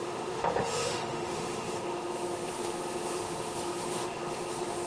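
Wood lathe running steadily with a constant hum while sandpaper is held against the spinning soft maple box top, giving an even hiss. A single sharp click a little under a second in.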